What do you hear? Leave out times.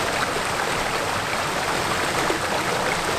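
Mountain stream water rushing over rocks, a steady hiss of flowing water.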